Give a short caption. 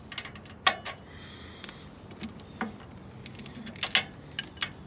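Steel sway chains and a linchpin on a Mahindra Max 26XLT's three-point hitch clinking and rattling as they are handled and slid onto their mounting bar. The sound is a scattered string of sharp metallic clicks, a few of them ringing briefly.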